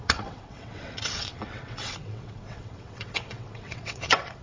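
Ratchet wrench clicking in short runs as the 14 mm bolt of a timing-belt idler pulley is backed out, with sharp metal clicks and clinks as the pulley and bolt come off.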